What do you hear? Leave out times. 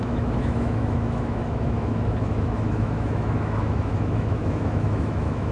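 Truck's diesel engine running steadily at cruising speed with road noise, heard from inside the cab.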